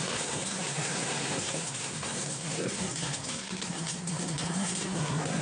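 Hot teppanyaki griddle sizzling and hissing as it is wiped down with a wet cloth, throwing up steam, with a run of crackling spatters in the middle. A steady low hum sits underneath.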